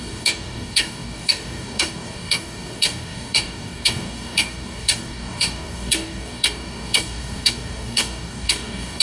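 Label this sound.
ticking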